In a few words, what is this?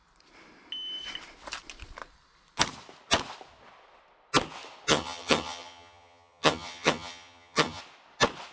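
pistol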